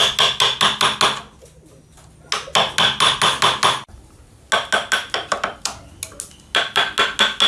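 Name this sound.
hammer and chisel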